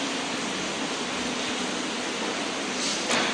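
Steady room hiss through the church microphone, with a faint low hum, during a pause in speech. A brief soft high hiss, like a breath, comes about three seconds in.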